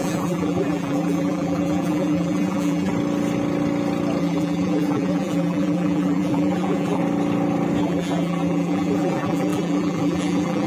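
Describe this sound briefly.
Boat engine running steadily at an even pitch, a constant drone without revving.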